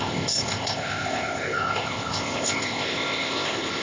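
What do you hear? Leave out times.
A machine's whine falls steadily in pitch over a low hum as it runs down.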